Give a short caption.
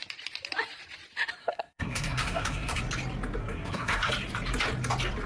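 Water splashing and sloshing in a stainless-steel sink as a cat paws at it, over a steady low hum with many small sharp splashes.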